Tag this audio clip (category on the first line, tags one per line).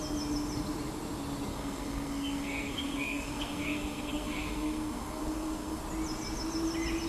Soundscapes > Nature
field-recording
sound-installation
raspberry-pi
phenological-recording
data-to-sound
natural-soundscape
artistic-intervention
modified-soundscape
soundscape
weather-data
nature
Dendrophone
alice-holt-forest